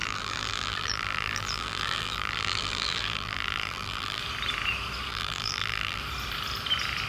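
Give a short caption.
A chorus of swamp frogs calling at night.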